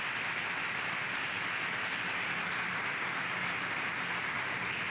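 Congregation applauding, a steady dense clapping of many hands that begins to fade just after the end.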